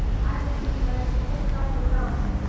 Pedestrian passage across/below Radio Rijeka building.